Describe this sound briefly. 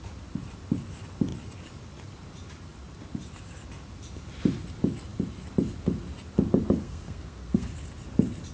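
Marker pen writing on a whiteboard.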